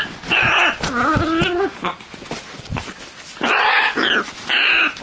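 Scarlet macaw giving short, harsh calls in two groups of three, with a quiet gap of about two seconds between them.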